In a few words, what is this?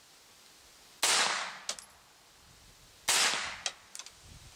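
pistol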